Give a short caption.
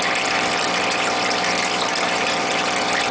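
Aquarium water filter running steadily: a constant motor hum under a continuous trickle of water.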